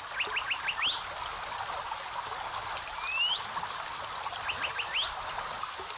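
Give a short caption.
Waterfall water rushing steadily, with birds chirping over it all the while: quick rising whistles, short high notes, and now and then a fast run of three or four chirps.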